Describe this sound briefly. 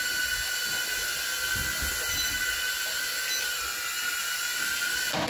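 HS210Pro toy quadcopter's small motors and propellers whining steadily at a high pitch while it flies.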